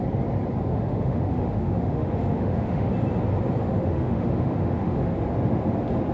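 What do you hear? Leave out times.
Steady low hum inside a stationary electric commuter train car, standing at a platform with its doors open before departure.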